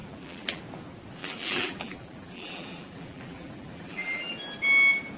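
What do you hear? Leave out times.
A toddler eating at the table.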